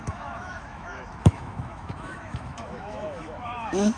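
A football being kicked, with a light touch near the start and one hard strike about one and a half seconds in, the shot that scores. Players are shouting in the background, louder near the end.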